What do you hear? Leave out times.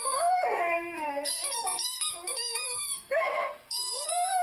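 Rhodesian Ridgeback puppy howling again and again, long wails that slide down in pitch, over rapid trains of high squeaks from a rubber squeaky chicken toy worked in his mouth.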